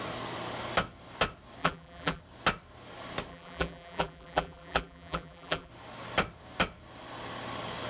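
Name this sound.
hammer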